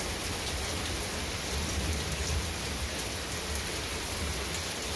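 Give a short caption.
Heavy rain falling steadily in a downpour, with low rolling thunder rumbling under it through most of the stretch.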